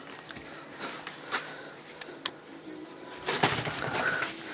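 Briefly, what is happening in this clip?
A Scottish straight kitten playing with a wand toy: scattered light taps, rustles and small jingles.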